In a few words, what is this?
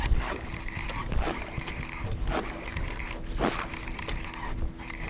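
fishing lure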